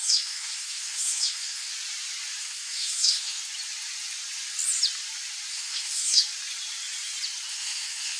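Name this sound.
grassquit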